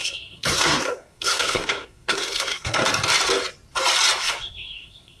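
Metal spoon stirring liquid coffee in a metal saucepan, scraping and clinking against the pan in repeated strokes about once a second, stopping about five seconds in.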